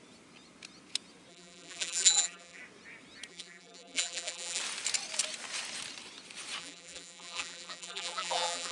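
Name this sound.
waterfowl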